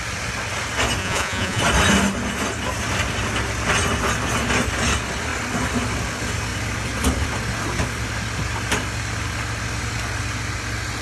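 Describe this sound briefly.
Komatsu PC350 excavator's diesel engine running steadily alongside a dump truck's idling engine.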